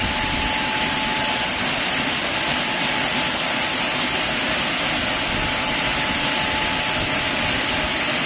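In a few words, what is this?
car wash dryer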